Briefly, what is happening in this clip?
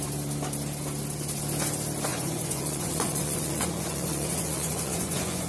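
Narrow-gauge passenger train on the move, its locomotive's engine running at a steady drone, heard from an open carriage, with scattered short clicks and knocks.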